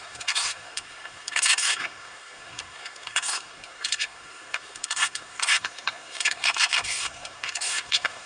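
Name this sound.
impact driver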